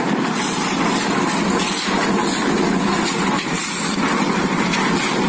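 Small engine-driven drum concrete mixer running steadily.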